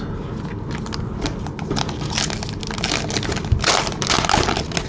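Foil wrapper of a Panini Prizm basketball card pack crinkling and tearing as it is ripped open by hand, with the loudest rustles about two and a half seconds in and again around four seconds in.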